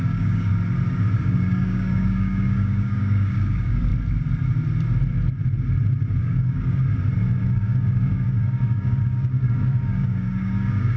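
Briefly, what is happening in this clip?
Mazda MX-5 NB's 1.8-litre four-cylinder engine heard from inside the cabin, revs rising and falling repeatedly as the car is drifted on a wet track.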